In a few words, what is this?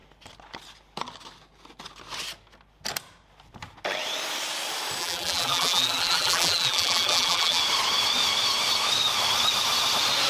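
belt sander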